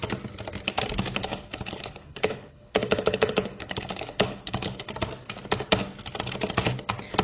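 Typing on a computer keyboard: quick runs of key clicks, with a brief pause about two and a half seconds in.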